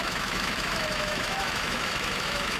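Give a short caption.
Bus engine idling steadily.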